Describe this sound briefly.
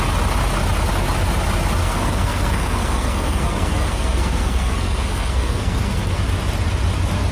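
Diesel engines of a KiHa 185-series sightseeing railcar idling while the train stands, a steady low drone.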